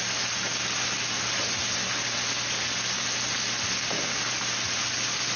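Pieces of butterfish frying in hot oil in a pan, a steady sizzle.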